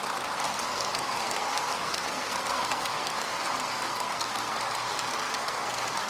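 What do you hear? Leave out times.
OO gauge model train running along the track: a steady whirr of the locomotive's motor and the wheels rolling on the rails.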